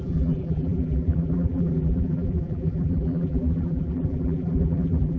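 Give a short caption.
Airbus A321-200 jet airliner climbing out after take-off, heard from inside the cabin: the engines at climb power make a loud, steady, deep rumble with no change in pitch.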